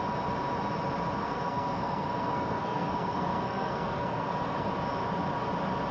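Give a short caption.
An 80-year-old Axelson heavy-duty gear-head engine lathe runs steadily, with a constant high whine, while a ground carbide tool cuts along a 3/8-inch O1 drill rod steadied by a follow rest.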